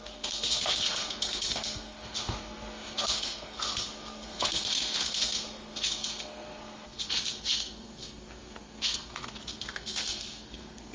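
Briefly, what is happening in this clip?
Welsh corgi eating dry kibble from a bowl: quick, irregular bursts of clicking and rattling as the kibble knocks about in the bowl.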